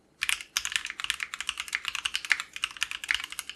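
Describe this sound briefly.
Fast, continuous typing on a mechanical keyboard in a tray-mount aluminium 60% case damped with a silicone mold and nylon screws.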